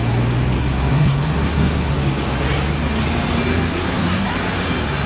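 A steady low engine rumble, running evenly throughout.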